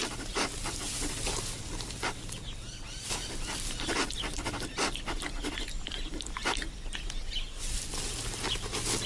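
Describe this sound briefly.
Red kangaroos moving and sniffing at close range on dry ground: irregular soft crunches, clicks and snuffles, over a low steady hum.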